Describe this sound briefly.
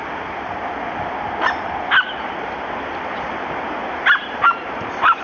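Bearded collie puppy yapping in play.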